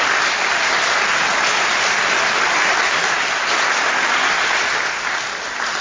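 A church congregation applauding to welcome a speaker to the front, with dense steady clapping that fades out near the end.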